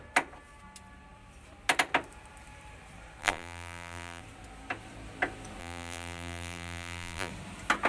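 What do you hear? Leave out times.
Irregular sharp metallic clicks and clinks from a socket wrench on an extension bar, as an old steel cylinder-head bolt is turned into a damaged head-bolt hole in the engine block to recut its threads. The clicks come singly and in quick clusters, over a low steady hum.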